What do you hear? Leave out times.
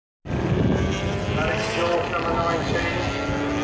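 A motorcycle engine running at steady revs.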